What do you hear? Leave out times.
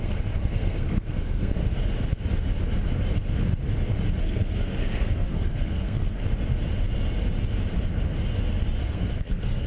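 The 4.6 L V8 of a 2009 Mercury Grand Marquis, breathing through Stainless Works catted long-tube headers and a chambered cat-back exhaust, heard from inside the cabin.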